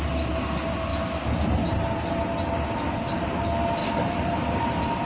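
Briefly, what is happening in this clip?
Steady cabin drone of a coach cruising at highway speed: engine and tyre rumble with a faint steady whine that drifts slightly in pitch.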